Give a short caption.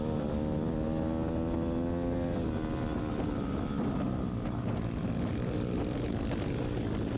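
Pit bike's single-cylinder four-stroke engine (MRF 140 RC Big) under way, its pitch repeatedly climbing as it revs up and dropping back at the gear changes and throttle lifts.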